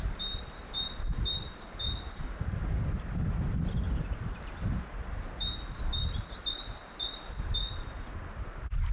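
A small songbird singing a quick phrase of the same two high notes repeated about twice a second, in two runs: one at the start and another from about halfway. Under it runs an uneven low rumble.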